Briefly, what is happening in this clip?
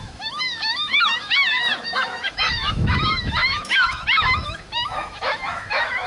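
Several puppies barking and yipping as they play-fight, many short high-pitched calls overlapping in quick succession.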